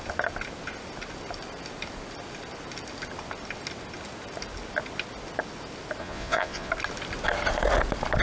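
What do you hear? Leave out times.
Underwater clicks and knocks from a speargun-mounted camera's housing and the gun being handled during a spearfishing dive.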